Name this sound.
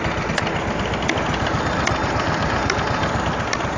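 sawmill, hammer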